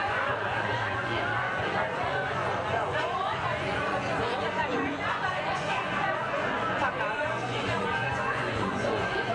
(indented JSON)
{
  "title": "Palmas - TO, Brasil - Vernissage de uma exposição",
  "date": "2010-08-01 19:00:00",
  "description": "Sons de uma vernissage realizada em 2010 no Centro de Criatividade - Espaço Cultural de Palmas/Tocantins.",
  "latitude": "-10.20",
  "longitude": "-48.33",
  "altitude": "253",
  "timezone": "America/Araguaina"
}